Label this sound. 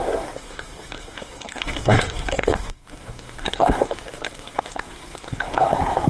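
water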